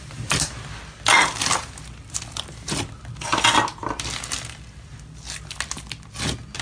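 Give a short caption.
Thick pink slime mixed with small beads being kneaded, stretched and pulled apart by hand: irregular crackling, tearing and sharp pops.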